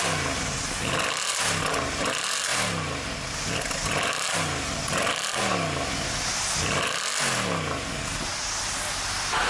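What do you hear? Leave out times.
2010 Mercedes-Benz E63 AMG's 6.2-litre V8.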